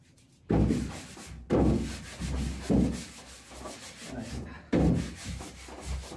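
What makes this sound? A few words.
dough rolling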